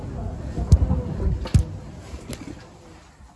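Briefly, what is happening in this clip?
Muffled rubbing and knocking of a handheld camera being carried down a stone-lined well shaft.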